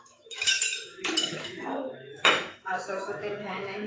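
A spoon and spice jars clattering and knocking against containers while spices are spooned out for a pickle, with three sharp clatters over the first three seconds.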